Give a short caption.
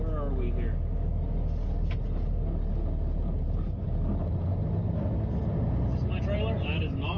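Semi truck's diesel engine running steadily as the tractor rolls slowly along, heard from inside the cab, with short pitched, voice-like sounds coming and going over it.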